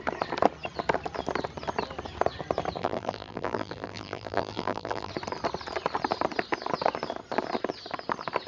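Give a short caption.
A group of ducklings pecking and dabbling in a plastic basin: rapid, constant clicking and tapping of bills against the plastic, with many high peeping calls throughout.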